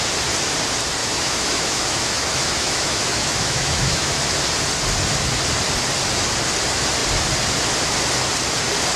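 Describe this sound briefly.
Heavy rain falling steadily at night, a loud even hiss with no break.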